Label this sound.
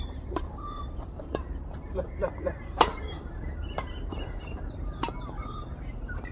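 badminton racket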